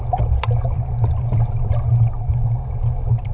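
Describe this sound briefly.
Sea water heard through a submerged microphone near the surface: a steady low rumble of moving water, with scattered sharp clicks and crackles throughout.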